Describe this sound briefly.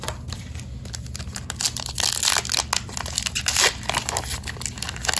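Foil booster-pack wrapper of a Pokémon TCG Paldean Fates pack being torn open by hand and crinkling, in two long spells of tearing and rustling.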